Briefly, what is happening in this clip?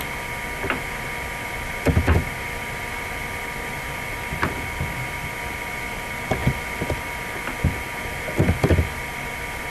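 Typing on a computer keyboard: irregular clusters of short, dull key taps with pauses between them, over a steady faint electrical whine.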